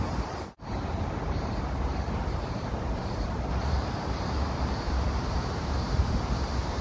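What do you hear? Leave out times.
Steady outdoor street background noise with a low rumble of distant traffic.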